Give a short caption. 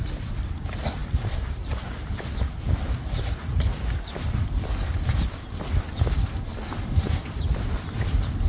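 Footsteps of a person and a small dog on a concrete sidewalk.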